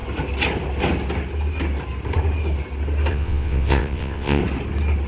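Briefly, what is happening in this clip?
Autocar ACX garbage truck with an Amrep automated side-loader, its natural-gas engine running and getting louder as it approaches. The side arm lifts and dumps a cart, with hydraulic running and repeated knocks of the cart and arm.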